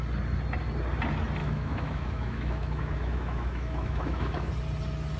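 Steady low rumble of a running engine, with a few faint clicks.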